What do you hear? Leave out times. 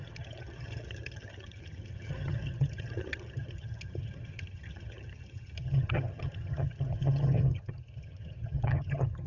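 Muffled water sound recorded by a camera just under the sea surface.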